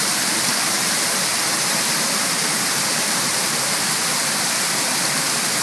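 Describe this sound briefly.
Water pouring over a stone spillway wall and splashing into the pool below, a steady, loud rush.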